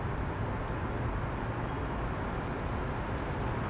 Berlin Bürknerstr., backyard window - unquiet night
gusts of wind in the birches behind my backyard, sirens, unquietness is in the air, that night before christmas.
(SD702, AT BP4025)